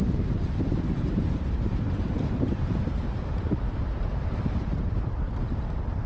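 Low, uneven rumble of wind buffeting the microphone, mixed with road noise from a car driving along a paved road.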